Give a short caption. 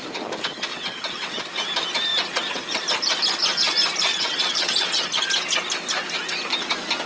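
Seagulls calling over a rapid clatter of clicks and slaps as fish are shaken out of a gill net and drop onto the boat.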